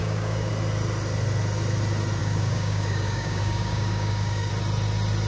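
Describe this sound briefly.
1992 John Deere 318 garden tractor's two-cylinder engine running steadily under load while driving its front-mounted snowblower through heavy wet snow.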